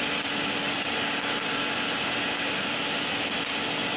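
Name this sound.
air blower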